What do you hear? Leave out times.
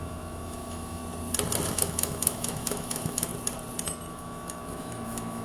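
Sewing machine stitching in short runs during free-motion machine embroidery, the needle clattering rapidly.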